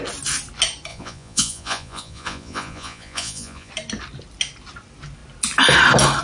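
Close-miked mouth sounds of sipping through a straw and swallowing: a run of faint, small wet clicks. About five and a half seconds in comes a much louder breathy burst as the drinking stops.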